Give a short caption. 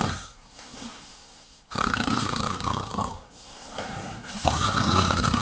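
A man snoring loudly.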